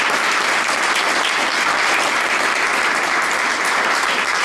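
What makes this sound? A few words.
applause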